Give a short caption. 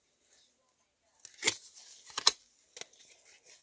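Stiff trading cards being peeled apart by hand, sticking together.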